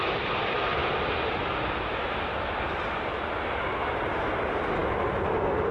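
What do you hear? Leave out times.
Jet airliner arriving to land.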